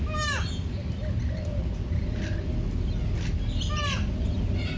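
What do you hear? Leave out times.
Birds calling.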